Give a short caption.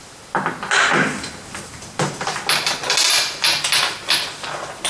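Hands working at the plastic tank cover of a Kawasaki KVF 300 ATV.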